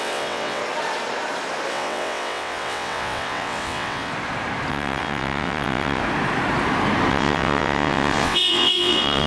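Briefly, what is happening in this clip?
Steady city street traffic noise.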